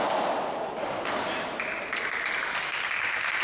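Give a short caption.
Spectators clapping and cheering after a padel point.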